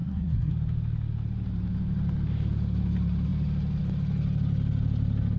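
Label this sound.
car exhaust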